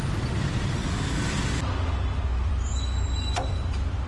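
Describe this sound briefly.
Meat cleaver chopping roast duck on a round wooden chopping block.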